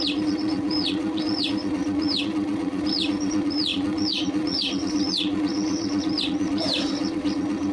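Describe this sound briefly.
Domestic chicks peeping.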